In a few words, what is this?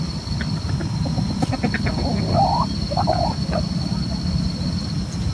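chicken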